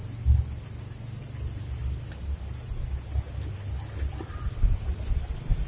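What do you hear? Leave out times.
Steady high-pitched insect chorus from the swampy undergrowth.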